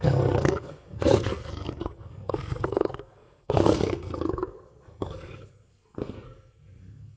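Lion roaring: several long, loud roars, then shorter, fading calls about a second apart as the bout tails off.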